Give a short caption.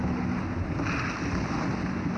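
Kayak paddle strokes through water crowded with small floating ice.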